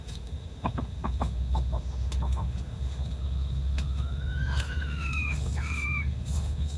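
A rooster crows once, faintly, about four seconds in: a rising first note followed by two higher pieces. Before it, a few light ticks and crackles of dry leaf litter.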